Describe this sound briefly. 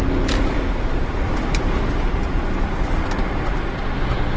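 BMW X5 E53 3.0d's straight-six turbodiesel pulling under hard acceleration, heard from inside the cabin over heavy road and wind noise.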